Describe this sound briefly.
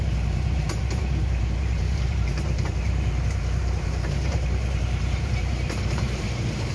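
Miniature railway diesel locomotive running steadily as it hauls the train.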